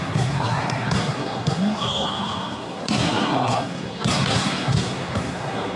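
Volleyball being struck during a rally: a few sharp hits, the loudest about four seconds in, echoing in a large indoor hall over the voices of players and spectators.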